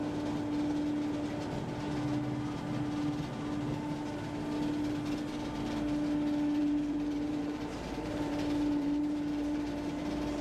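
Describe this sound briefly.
Automatic car wash machinery running: a loud, steady mechanical drone with a constant hum.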